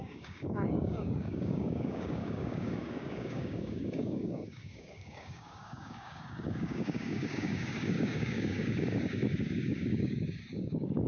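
Wind buffeting the microphone over small waves breaking and washing up a sand beach. The wind eases briefly about halfway through.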